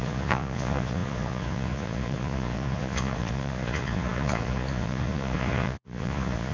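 Diesel truck engine idling with a steady low rumble, with a few faint clicks from the semi-trailer's landing-gear crank being turned by hand. The sound cuts out briefly about six seconds in.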